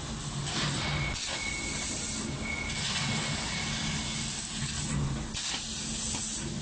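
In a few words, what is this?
laser cutter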